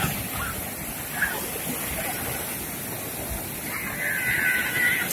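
Rough sea surf breaking and washing steadily over a sandy shore, waves driven up by a small storm. A little after three and a half seconds in, a brief high-pitched sound lasts about a second.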